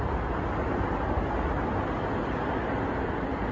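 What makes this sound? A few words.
ambient noise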